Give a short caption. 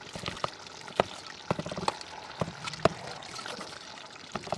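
Plastic spatula cutting through set polenta in a rice cooker's inner pot: soft wet squishes and irregular light taps as the blade presses down to the bottom of the pot.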